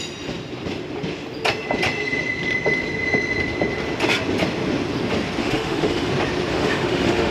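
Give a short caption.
Yellow JR West electric train approaching and running past close by.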